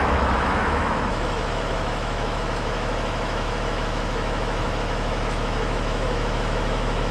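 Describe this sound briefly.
A fire engine's diesel engine idling steadily.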